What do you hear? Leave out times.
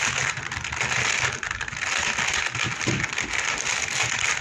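Stickerless plastic speedcube being twisted quickly by hand to scramble it: a steady stream of quick plastic clicks and clacks as its layers turn against each other.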